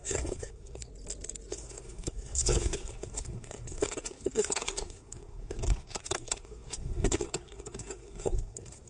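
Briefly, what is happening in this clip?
Sparrow pecking and rummaging in sunflower seeds inside a plastic-bottle feeder, close up: irregular clicks and rattles of seeds knocked against the plastic, with rustling.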